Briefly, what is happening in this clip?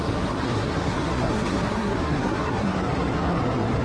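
Ocean surf breaking steadily on a rocky shore, with wind buffeting the microphone.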